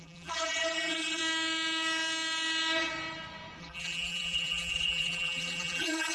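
Locomotive air horn: one steady blast of about two and a half seconds starting under half a second in, then a fainter, higher single tone. A second blast begins near the end, over the low rumble of an approaching train.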